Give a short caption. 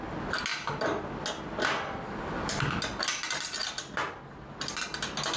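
Wrench working on the bolts that hold a fence rail to a table saw: many irregular metal clicks, clinks and taps as the tool is fitted on and the bolts are tightened in a tight space.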